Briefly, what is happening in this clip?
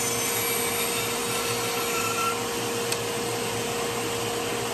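Band saw running and cutting a cedar board: a steady motor hum under the hiss of the blade in the wood, with thin higher whines coming and going through the cut.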